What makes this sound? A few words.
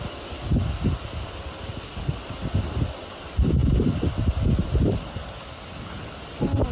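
wind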